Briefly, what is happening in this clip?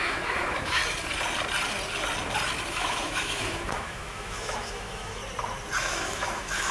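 A cow being hand-milked: faint, steady hissing of milk streams squirting into a steel bucket.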